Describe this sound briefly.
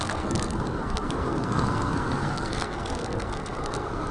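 Crinkling and crackling of a small plastic packet of fishing hooks being handled and opened, many small sharp clicks over a steady rushing outdoor background noise.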